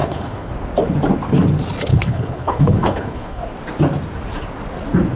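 Metal camping mugs and a small gas stove handled on a boat's console: a series of short, irregular knocks and clinks as mugs are set down and the stove burner is fitted to its gas canister.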